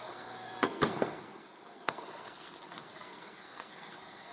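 Aerial fireworks shells bursting: a sharp bang just under a second in, quickly followed by two more, then a fainter bang about two seconds in.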